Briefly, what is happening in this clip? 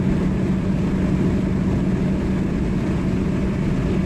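A car being driven along a road: steady engine and road noise with a constant low hum.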